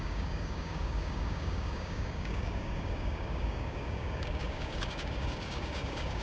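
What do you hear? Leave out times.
Steady low rumble of road traffic, with the steady hiss of a small gas canister camping stove burning under a pan.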